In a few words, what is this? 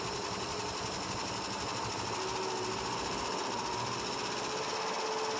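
truck engine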